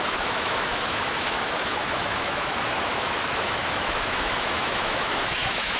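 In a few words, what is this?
stream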